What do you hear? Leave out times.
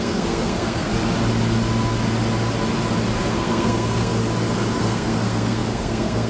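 R143 subway train pulling out of the station: a steady low hum with wheel noise on the rails, and a faint motor whine that rises in pitch as it picks up speed.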